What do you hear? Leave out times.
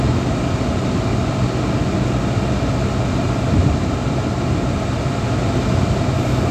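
A car driving at a steady speed, heard from inside the cabin: an even engine hum mixed with tyre and road noise.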